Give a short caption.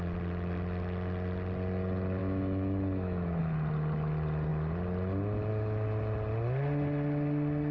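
Kia Rondo exhaust heard close to the tailpipe while driving.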